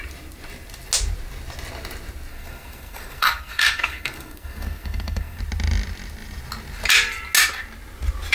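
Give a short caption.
Manual caulk gun being squeezed along a window sill: scattered light clicks and clacks of the trigger, plunger rod and tube against the metal frame, a handful spread over the span, over a low rumble.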